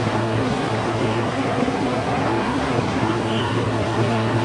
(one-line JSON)
{"title": "Engelbert-Weiß-Weg, Salzburg, Österreich - train arrive", "date": "2021-09-14 13:55:00", "latitude": "47.81", "longitude": "13.05", "altitude": "425", "timezone": "Europe/Vienna"}